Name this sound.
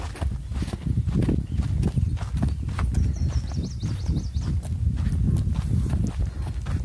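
footsteps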